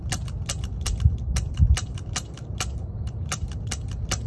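A quick run of sharp metallic clicks, about four or five a second. It is the hammer of a Smith & Wesson .500 Magnum revolver falling and its cylinder turning as the trigger is pulled again and again. The .22 LR rimfire rounds in its chambers are struck on the rim but fail to fire.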